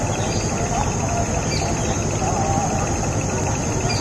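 Crickets and other insects chirping steadily in the grass: a continuous high trill with a regularly pulsing chirp beneath it, and a few faint short chirps over the top.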